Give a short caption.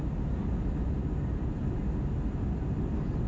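Steady cabin noise inside an Airbus A320 on descent: a continuous rumble of the jet engines and rushing airflow, heaviest in the low end, with no changes.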